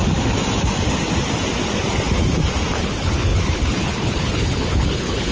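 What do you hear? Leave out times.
Steady rushing of a river, with uneven low rumbling of wind buffeting the microphone.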